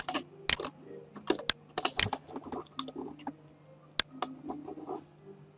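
Computer keyboard keys and mouse buttons clicking in an irregular run of sharp taps, some in quick clusters. The clicks stop about five seconds in.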